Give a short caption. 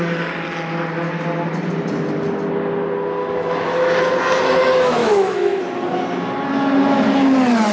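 Endurance race cars passing at speed, three in turn, each engine note dropping in pitch as it goes by.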